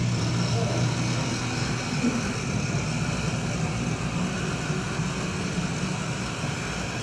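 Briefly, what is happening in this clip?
HO-scale brass model diesel switcher running on its track, its motor and gear drive making a steady whir, a bit noisy.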